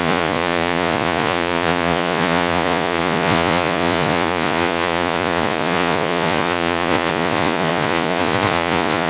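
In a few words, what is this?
river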